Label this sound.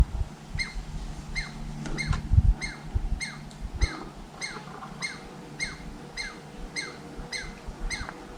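squirrel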